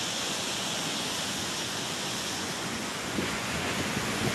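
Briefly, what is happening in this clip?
Hurricane-driven storm surf crashing steadily against a seawall and rocky shore.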